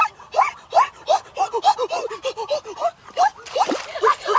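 Repeated short animal calls, each a quick rise and fall in pitch, a few a second, turning into several overlapping callers about three and a half seconds in.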